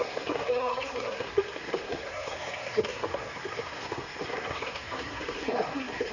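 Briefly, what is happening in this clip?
Bathroom sink tap running steadily, water pouring and splashing into the basin.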